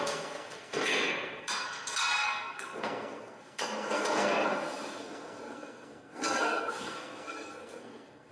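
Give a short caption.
Metal clanking from a cable machine's weight stack as the cable is worked.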